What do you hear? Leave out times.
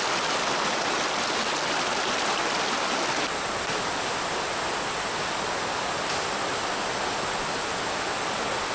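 Shallow rocky river running fast over stones: a steady rush of water.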